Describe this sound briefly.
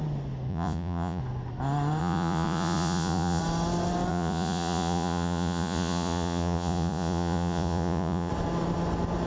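Rally car engine at full throttle, heard from onboard.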